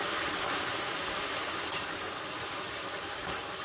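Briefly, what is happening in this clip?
Raw salted potato sticks deep-frying in hot oil, sizzling hard just after going into the pan and gradually quietening.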